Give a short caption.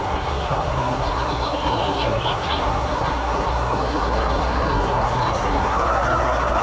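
Approaching diesel train on an unelectrified line, a low rumble slowly growing louder.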